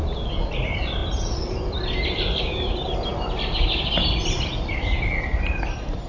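Birds singing: several overlapping chirping and warbling phrases, over a steady low rumble.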